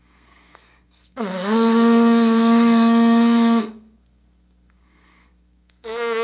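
Trumpeter's lips buzzing a sustained note through an EMBOSURE aperture setter, twice at about the same pitch with a short breath before each. The first, with the tongue far back in the mouth, is louder, a big, diffuse sound lacking focus; the second, with the tongue placed far forward, is a very concentrated sound with high overtones.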